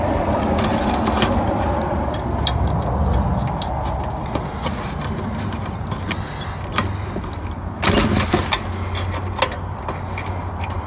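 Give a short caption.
Small metallic clicks and clinks of wires and spade connectors being handled inside a heat pump's control box.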